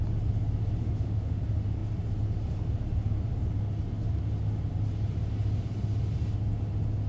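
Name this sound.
dog chewing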